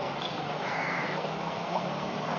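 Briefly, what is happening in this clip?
Shallow river rushing steadily over rocks and stones.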